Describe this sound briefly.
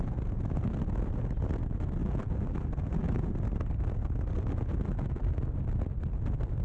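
Steady, loud wind rumble on a GoPro's microphone on a motorcycle at highway speed, with the bike's engine and road noise mixed underneath. It holds even throughout, with no changes in pace or sudden sounds.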